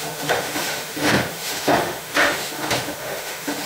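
Soft handling and shuffling sounds of people shifting position: about six faint knocks and rustles spread through a few seconds.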